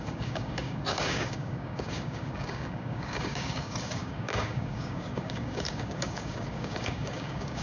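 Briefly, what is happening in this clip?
Cardboard kit box being handled and its tape slit with a craft knife: short scrapes, rustles and taps.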